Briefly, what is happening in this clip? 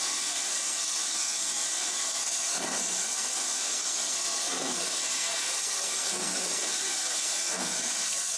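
BR Standard Class 7 Pacific steam locomotive 70000 Britannia hissing steam steadily.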